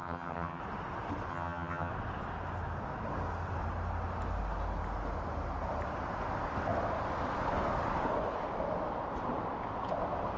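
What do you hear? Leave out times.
Steady hum of road traffic crossing the causeway bridge.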